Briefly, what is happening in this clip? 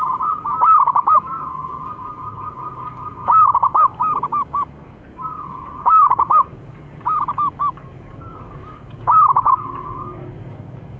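Zebra dove (perkutut) cooing.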